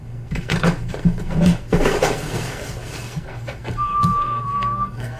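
Cardboard card boxes handled on a desk: a few light knocks and a brief rustle, then a single steady high tone lasting about a second near the end.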